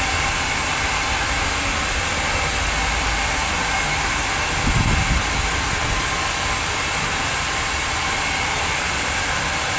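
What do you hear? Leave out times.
Handheld hair dryer running steadily, a rushing hiss of blown air as hair is blow-dried.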